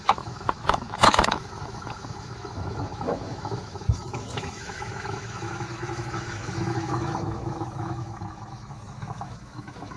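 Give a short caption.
Water from a kitchen sink tap and pull-out sprayer running over soapy dreadlocks and splashing into a stainless steel sink, with a hiss that rises and falls as the spray is moved.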